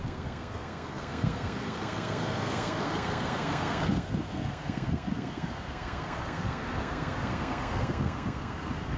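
Alexander Dennis Enviro400H MMC hybrid double-decker bus running and moving along the stand, with a steady low rumble. A louder rushing noise builds and cuts off sharply about four seconds in.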